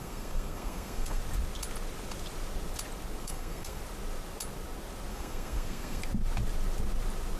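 Scattered small, sharp clicks, most of them in the first five seconds, then one dull low thump about six seconds in, over a steady low rumble.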